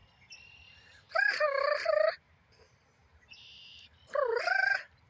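Canada goose honking: two loud, drawn-out calls a few seconds apart, each about a second long with a wavering pitch. Fainter, higher calls from a red-winged blackbird come just before each honk.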